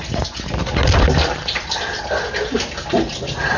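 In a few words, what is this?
handling noise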